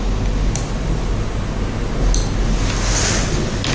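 A few computer mouse clicks over a steady low hum: a single click about halfway through, then several close together near the end.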